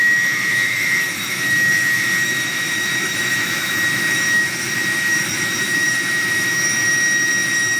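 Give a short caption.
Turbomeca jet turbine on a Daihatsu Mira running with a steady high whine.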